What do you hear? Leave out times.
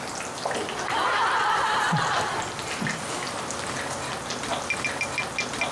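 Breaded food deep-frying in hot oil in a wok: a steady crackling sizzle.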